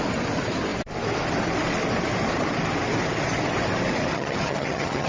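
Shallow rocky river flowing over and between boulders: a steady rush of running water, broken by a momentary gap about a second in.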